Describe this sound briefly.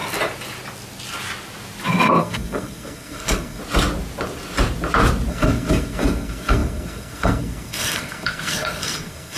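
Clinks and knocks of a hoist chain and pulley as a heavy anvil is lowered onto a stone block.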